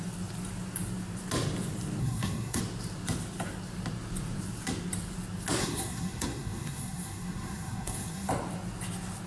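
Hands kneading a sticky lemon and powdered-sugar dough in a stainless steel bowl, with scattered sharp clicks and knocks against the metal, the loudest about halfway through, over a steady low hum.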